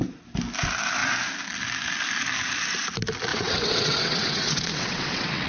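Coarse water softener salt poured from a plastic bucket into a plastic broadcast spreader hopper: a steady rush of granules pattering onto the plastic, after a few knocks as the bucket is brought over.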